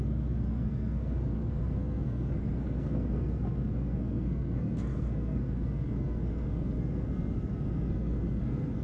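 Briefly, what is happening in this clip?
Boeing 737-800 in flight, heard from a cabin seat over the wing: its CFM56-7B turbofans and the air rushing past make a steady low drone with a few held tones.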